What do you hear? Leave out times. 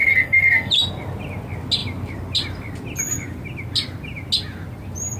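Northern mockingbird singing a long medley of varied phrases, each repeated a few times before it switches to the next: clear short notes, loud harsh buzzy notes, quick falling notes and rapid chattering runs.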